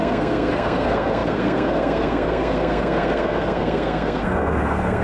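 Mi-8-type military transport helicopter flying close overhead: a steady rush of rotor and turbine noise with a low steady hum. The sound changes abruptly about four seconds in, at an edit to another helicopter recording.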